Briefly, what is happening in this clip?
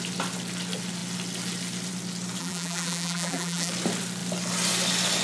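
Food frying in a pan: a steady, high sizzling hiss that swells a couple of times, with a few sharp clinks of utensils against the pans.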